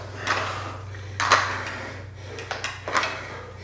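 Metal PowerBlock adjustable dumbbells knocking and clinking as they are set down on the floor and lifted again during squatting clean-and-press reps: a handful of irregular sharp knocks, the loudest about one and a half seconds in.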